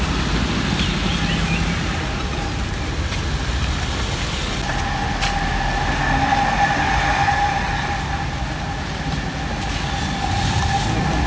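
Outdoor traffic noise, a steady low rumble of vehicles and engines. About four and a half seconds in, a steady high-pitched tone starts and holds on.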